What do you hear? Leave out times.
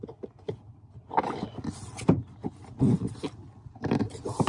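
A hard plastic interior trim panel being pushed and worked into place by hand against a truck's lower dash and door frame: irregular scraping and rubbing with scattered knocks and clicks.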